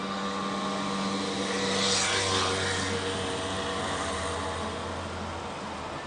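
A distant engine runs steadily with a low hum, and a swell of rushing noise peaks about two seconds in. A brief bump at the very start comes from the camera being handled.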